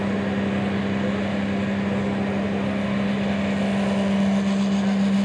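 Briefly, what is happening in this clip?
Super Stock diesel 4WD pulling truck at full throttle under the sled, its engine holding one steady high pitch.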